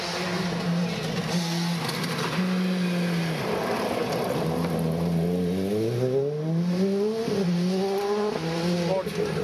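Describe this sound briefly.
Rally car engine on a forest stage, with many sharp pops and bangs over the first two-thirds.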